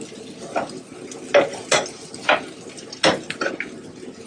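Flat metal spatula tapping and scraping on a griddle while thin tomato slices are slid under and flipped: a handful of separate sharp clicks.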